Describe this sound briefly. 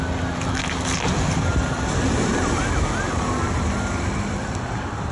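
Steady wind rumble on a phone microphone, with a faint distant emergency siren wailing.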